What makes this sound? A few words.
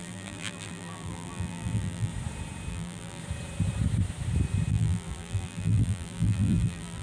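rooster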